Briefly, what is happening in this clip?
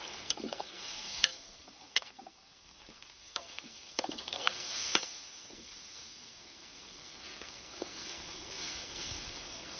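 A metal spatula stirring and scraping in a metal wok of duck stew.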